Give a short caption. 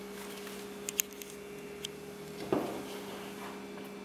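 Handling noise from unpacking a pair of rubber-soled barefoot shoes, over a steady low electrical hum.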